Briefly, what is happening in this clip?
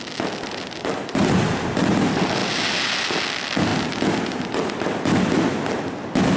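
Fireworks display: a continuous, rapid barrage of aerial shell bursts and bangs.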